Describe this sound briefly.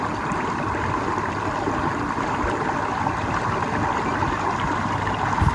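Steady wash of water along a kayak's hull as it moves under a bow-mounted electric trolling motor, with a faint steady hum underneath.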